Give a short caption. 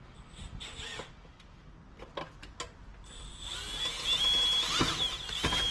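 Compact Milwaukee Fuel cordless drill-driver running in short spurts, driving fasteners at the bottom of an electric meter pan.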